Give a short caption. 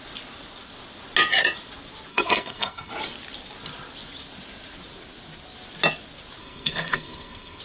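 Cutlery and dishes clinking: scattered sharp clinks and short clatters of a fork and spoons against ceramic plates and a serving bowl, about ten in all.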